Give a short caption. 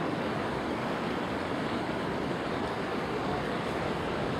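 Steady rush of turbulent river water churning through a line of broken white water, a continuous even noise with no breaks.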